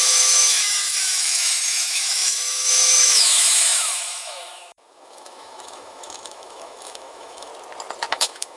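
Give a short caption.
Small benchtop table saw running and cutting plywood.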